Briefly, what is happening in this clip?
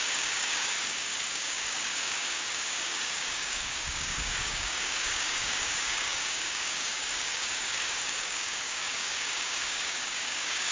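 Heavy tropical downpour in a windstorm: a steady hiss of rain.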